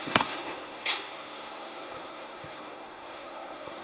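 Kitchen utensils clinking against a frying pan, a few light clicks in the first second or so, then a faint steady hiss from the hot pan of tofu cubes.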